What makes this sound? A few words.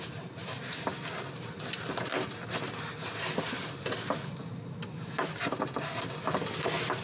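knife cutting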